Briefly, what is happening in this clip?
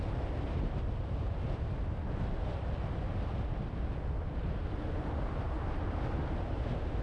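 Car driving, with a steady rumble of engine and tyres and wind buffeting the microphone.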